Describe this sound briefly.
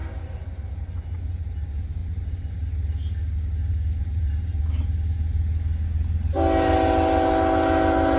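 Approaching BNSF freight train's diesel locomotive air horn sounding the grade-crossing signal: two long blasts, a short one.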